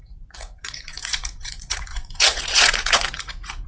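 Foil wrapper of a Donruss Optic basketball card pack being torn open and crinkled in the hands, a run of crackles that is loudest about two and a half to three seconds in.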